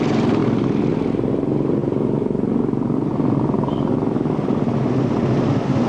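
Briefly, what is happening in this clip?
Royal Enfield Bullet motorcycles riding, their single-cylinder engines running with a steady, rapid beat.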